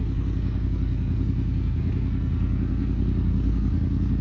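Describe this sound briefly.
2016 Yamaha YZF-R1's crossplane inline-four engine idling steadily through a Yoshimura aftermarket exhaust while it warms up, with no revving.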